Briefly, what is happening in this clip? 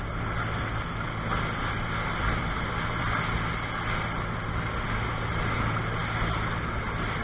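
Fishing boat's engine running steadily underway, a constant low drone with the hiss of water rushing past the hull and wind.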